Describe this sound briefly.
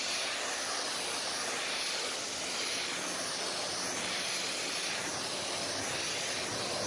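Pressure washer jet spraying onto a car bonnet, a loud steady hiss of water on the paint as a spray-on sealant coating is rinsed off.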